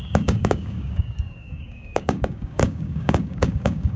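Aerial firework shells bursting in a rapid series of sharp bangs, several a second, over a continuous low rumble. A thin high whistle falls slowly in pitch and fades out about halfway through.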